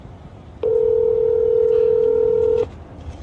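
Telephone ringback tone from a mobile phone on speaker, as an outgoing call rings: one steady beep lasting about two seconds, starting about half a second in and cutting off cleanly.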